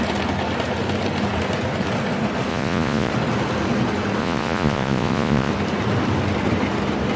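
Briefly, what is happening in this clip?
Model railway trains running on the layout: the steady hum of the locomotive motors and the rolling rattle of the wheels over the track.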